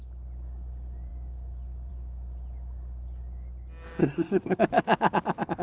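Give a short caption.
Birds chirping briefly.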